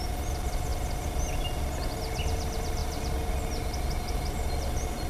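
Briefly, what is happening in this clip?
Background ambience: faint bird chirps and quick trills over a low steady rumble and a faint steady hum.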